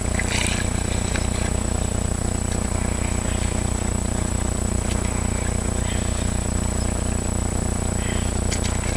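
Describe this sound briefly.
Steady low hum with a constant thin high whine, and a few faint splashes and drips from a kayak paddle dipping in the water.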